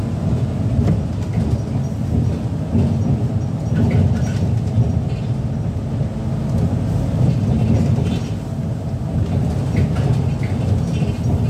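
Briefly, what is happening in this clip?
City bus running along the road, heard from inside near the front: a steady low engine and road rumble with scattered light rattles from the bus body.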